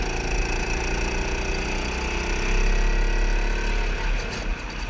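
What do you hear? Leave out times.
Go-kart motor running at speed, its pitch slowly rising and falling as the kart speeds up and slows through the corners, over a steady low rumble.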